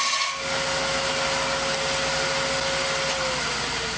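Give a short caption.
Wood lathe running with a hollowing tool cutting inside a spinning oak blank.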